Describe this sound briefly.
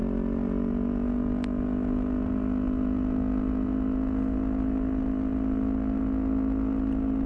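Motorcycle engine heard from the rider's seat while riding.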